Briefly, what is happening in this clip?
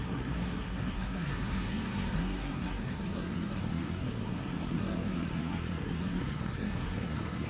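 Motorcycle engine under way.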